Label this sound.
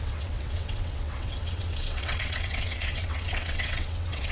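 dripping liquid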